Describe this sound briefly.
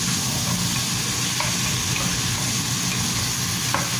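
Sliced bottle gourd sautéing in hot oil in a frying pan: a steady sizzle, with the pan tossed and the vegetables stirred with a wooden spatula, giving a few light taps.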